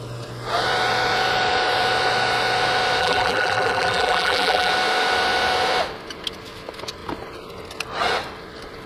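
TIG welding arc burning steadily for about five seconds, a hiss with a steady high whine over it, as a hub is fusion-welded onto a jack shaft. A few light clicks come before the arc strikes, and a short rustle follows near the end.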